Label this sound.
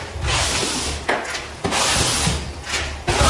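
rug scrubbing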